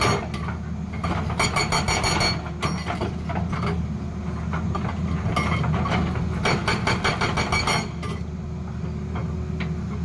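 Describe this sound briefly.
Hydraulic rock breaker on a Tata Hitachi excavator hammering rock in a series of short bursts of rapid blows, over the steady drone of the excavator's diesel engine.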